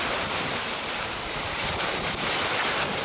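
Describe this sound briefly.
Sea waves surging and breaking against rocks.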